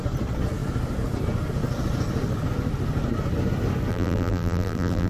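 Motorcycle engine running steadily at low speed, a low rumble.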